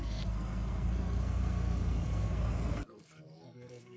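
Safari jeep's engine running with a loud low rumble, which cuts off suddenly about three seconds in, leaving quiet with low voices.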